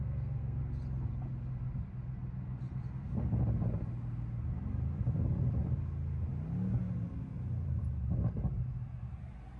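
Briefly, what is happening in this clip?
Twin-turbo V8 of a 2021 BMW M550i with its muffler deleted and two resonators fitted, heard from inside the cabin while driving: a steady low exhaust drone that rises and falls in revs several times as the car accelerates and shifts.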